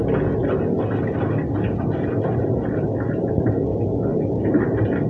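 Hot water poured from an aluminium kettle into a pot of ogi while a wooden spatula stirs it, a steady noisy pour with a low hum underneath. The boiling water is setting the corn paste into pap.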